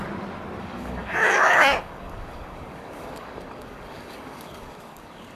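Two domestic cats fighting: one cat lets out a short, harsh screech about a second in. After it the fight goes on much more quietly.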